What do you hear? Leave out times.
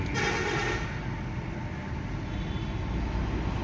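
Steady low rumble of motor traffic.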